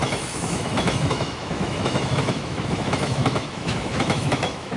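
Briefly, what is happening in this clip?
A freight train hauled by an EF210 electric locomotive passes close by, its container flat wagons clattering over the rail joints in a steady rhythm.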